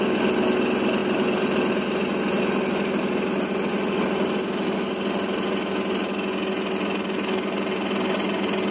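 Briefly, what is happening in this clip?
Scroll saw running steadily, its blade stroking up and down as it cuts through a wooden sheet.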